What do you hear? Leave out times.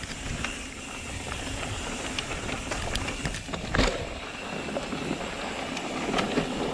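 Mountain bike running down a dusty dirt singletrack: steady rush of wind on the microphone and tyres on loose dirt.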